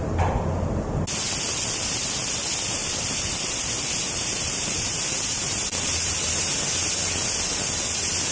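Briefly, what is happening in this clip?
Water spraying under pressure from the tube fitting on an RO purifier's pre-filter housing.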